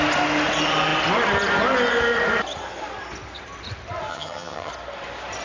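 Basketball arena crowd noise with many voices for almost three seconds, then an abrupt drop to quieter court sound with a few scattered basketball bounces.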